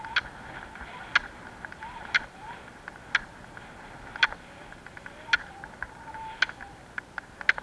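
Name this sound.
ski poles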